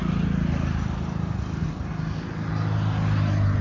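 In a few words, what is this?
engine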